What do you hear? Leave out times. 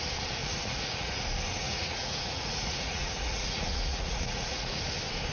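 Wood campfire burning in a steel fire ring with a steady hiss, steam coming off the damp, snowy firewood.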